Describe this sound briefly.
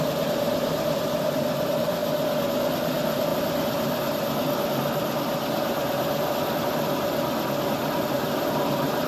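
Tissue paper rewinding machine running steadily on a maxi-roll production line: an even mechanical din with a steady mid-pitched whine, unbroken throughout.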